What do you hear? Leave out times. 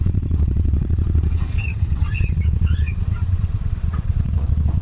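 BMW F 850 GS Adventure's parallel-twin engine running steadily while the bike rides over a gravel road, with a few scattered higher clinks and rattles.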